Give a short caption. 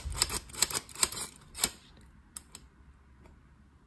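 Hand-operated metal flour sifter being worked over a bowl.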